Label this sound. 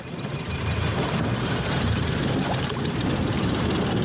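fish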